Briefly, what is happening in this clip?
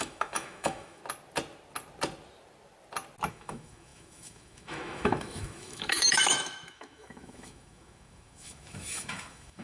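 Metal parts being worked on a workshop press while a bushing is pressed into a motorcycle rear shock's mounting eye: some clattering.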